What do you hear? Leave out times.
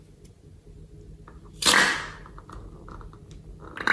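A slime-filled rubber balloon being handled in short bursts.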